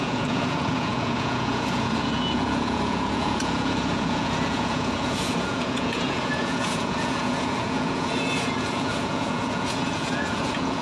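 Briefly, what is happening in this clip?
Wonton-wrapped batagor deep-frying in a wide wok of hot oil, a steady sizzle, with a few light clicks of utensils.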